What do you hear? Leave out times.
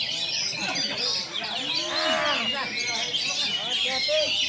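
Several caged oriental magpie-robins (kacer) singing at once in a contest, a dense, unbroken chorus of quick chirps and whistles, with people's voices murmuring underneath.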